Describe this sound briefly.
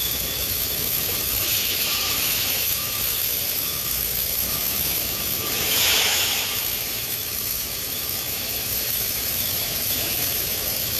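Steady hiss of a short-circuit MIG welding arc (Miller RMD process) laying a bead on a 36-inch 316L stainless steel pipe.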